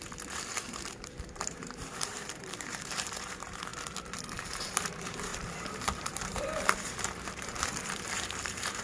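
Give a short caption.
A plastic courier mailer bag crinkling and rustling as it is handled and pulled open by hand, with irregular louder crackles.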